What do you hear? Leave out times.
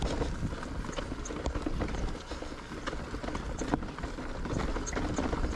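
Wind buffeting the microphone and tyres rumbling over a dirt trail as a mountain bike is ridden fast downhill, with small clicks and knocks from bumps.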